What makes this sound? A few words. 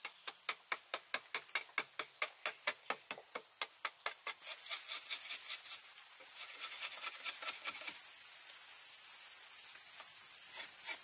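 insects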